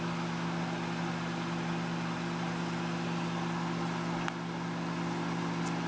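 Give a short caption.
Microwave oven starting up and running: a steady electrical hum over the whir of its fan.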